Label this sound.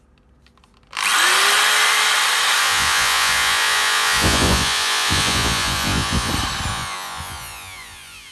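electric drill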